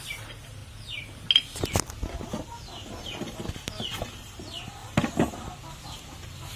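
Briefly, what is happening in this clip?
Irregular sharp metal clinks and knocks as engine parts, tools and a small tin of valve grinding compound are handled on a steel workbench, with short bird calls in the background.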